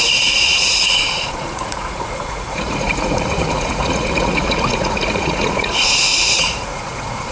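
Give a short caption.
Scuba diver breathing through a regulator, heard underwater through a camera housing.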